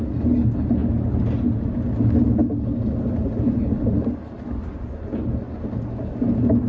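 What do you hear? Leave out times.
Shonan Monorail 5600-series suspended monorail car running on its rubber tyres along the overhead beam, heard from the driver's cab: a steady low rumble.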